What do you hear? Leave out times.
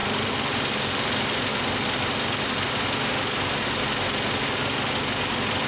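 Steady rushing hum of a running fan motor, even in level throughout.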